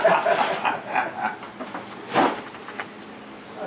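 Laughter trailing off, then a single sharp knock a little past halfway, followed by faint steady kitchen background sound.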